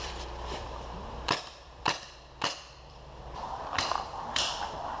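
Paintball marker firing: three loud, sharp shots about half a second apart near the middle, with fainter pops of other shots later on.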